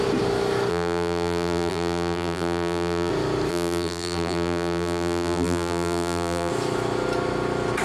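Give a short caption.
Astram Line rubber-tyred automated guideway train running along the elevated guideway, heard from inside the car: a steady whine over a low tyre rumble, with a few short clicks.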